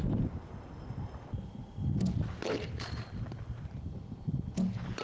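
A fastpitch softball bat hitting pitched balls: three sharp hits with a short ring, about two and a half seconds apart. Before each of the last two hits, a pitching machine fires the ball with a duller thud.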